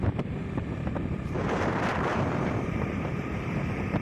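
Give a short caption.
Hero Splendor Plus motorcycle's single-cylinder four-stroke engine running as the bike is ridden, with wind noise on the microphone.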